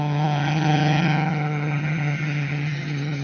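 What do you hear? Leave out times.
Racing cars of the Spec Miata and B-Spec classes running on a wet circuit.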